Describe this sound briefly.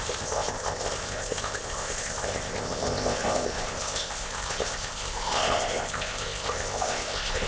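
Hands mixing a watery cattle feed mash of corn, concentrate and soybean in a plastic tub, with a steady trickling, sloshing water sound and small wet squelches.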